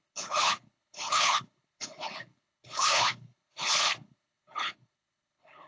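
Gloved hand wiping and rubbing across the surface of a painted canvas, in about eight short rasping strokes that grow fainter near the end.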